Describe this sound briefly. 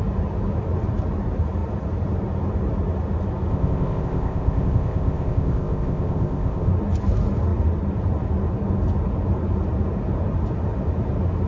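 Steady low rumble of a car's engine and road noise heard inside the cabin while driving.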